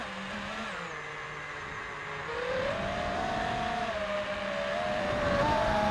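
FPV racing quad's four brushless motors (Xing 2450kv on a 4S battery) and propellers whining. The pitch rises and falls with the throttle: a sharp punch right at the start, then it climbs again about two and a half seconds in and higher still about five and a half seconds in.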